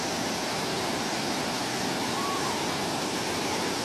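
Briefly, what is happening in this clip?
Muddy flash-flood water rushing in a torrent down a street, a loud, steady rush.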